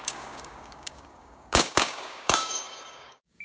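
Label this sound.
pistol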